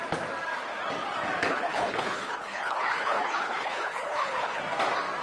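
Bowling alley clatter: several sudden knocks and crashes of balls and pins in the first three seconds, over the chatter of a crowd.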